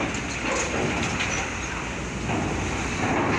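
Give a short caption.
Diesel cargo trucks drive off a ferry's bow ramp onto the steel-grated linkspan.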